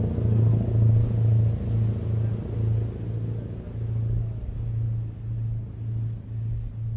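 Diesel engines of a Riverine Command Boat running at speed. A low, pulsing drone over the rush of water, growing fainter over a few seconds as the boat pulls away.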